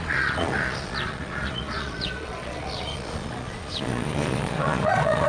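A rooster crowing: the end of one crow at the start and a second long crow near the end. Small birds chirp in short, quick falling calls in between.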